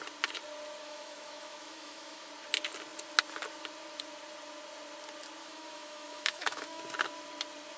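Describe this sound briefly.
Scattered light clicks and taps of a dye spoon against jars and a cup as powdered dye is sprinkled onto a tied shirt, over a steady hum.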